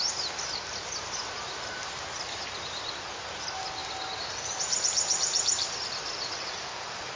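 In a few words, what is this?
bird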